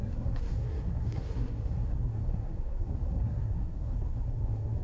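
Coach interior: steady low engine and road rumble with a constant hum. A few faint knocks in the first two seconds.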